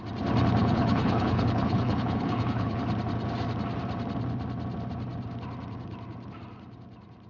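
A steady mechanical ratcheting clatter of very rapid clicks. It fades in at the very start and slowly dies away over the last few seconds.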